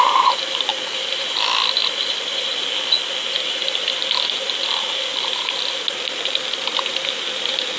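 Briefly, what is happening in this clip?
Underwater sound picked up through a GoFish action camera's waterproof housing.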